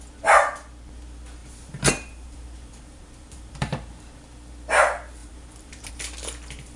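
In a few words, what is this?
dog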